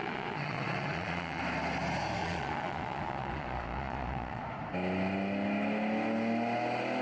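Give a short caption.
A run of classic and muscle cars, among them a late-1960s Ford Mustang fastback, a Buick Regal and a Datsun Z, driving past one after another and accelerating, their engines revving up and settling again.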